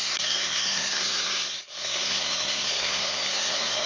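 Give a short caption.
Electric angle grinder running with a steady high whine, its abrasive disc grinding rust off the head of a threaded steel bolt.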